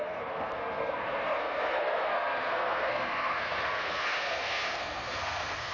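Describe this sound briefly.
Jet noise from a MiG-29 fighter's twin RD-33 turbofan engines during a flying display: a loud, continuous rushing roar that swells and eases as the jet passes.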